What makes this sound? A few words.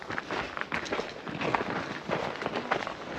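footsteps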